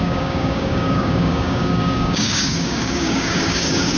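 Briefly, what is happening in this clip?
Flow Mach 100 waterjet's high-pressure jet cutting sheet material, a loud steady hiss.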